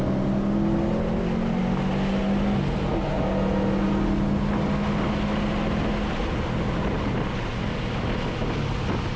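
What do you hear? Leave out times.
Subaru WRX STI's turbocharged 2.5-litre flat-four driven hard on track, heard inside the cabin. Its pitch climbs under acceleration and drops back at each gear change and braking zone, again and again.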